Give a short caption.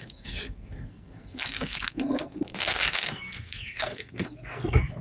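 Irregular crinkling and rustling of a foil instant-noodle lid and packaging being handled.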